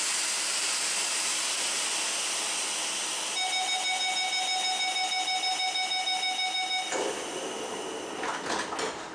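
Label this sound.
door alarm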